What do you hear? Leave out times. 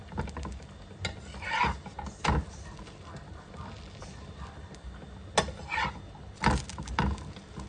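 Cooking utensils knocking and clinking against cookware a few scattered times, over a low background.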